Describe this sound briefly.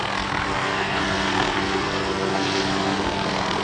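Hughes OH-6 light helicopter's turboshaft engine and rotors running steadily with an even hum as it lifts off from the ramp and hovers.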